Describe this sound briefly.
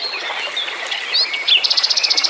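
Songbirds chirping and trilling, one high phrase after another and sometimes overlapping, over a faint steady hiss.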